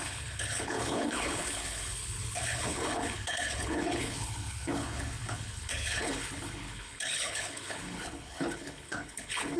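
Spatula stirring masala-coated chicken pieces in an aluminium pressure cooker, with irregular scraping strokes against the pot over the steady sound of frying. This is the bhuna stage, the chicken being fried in its spice paste.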